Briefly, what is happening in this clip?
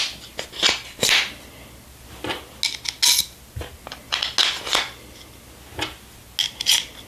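Irregular light clicks and scrapes of small brass pen-kit parts and wood pen blanks being handled and slid onto a steel pen mandrel, with short pauses between them.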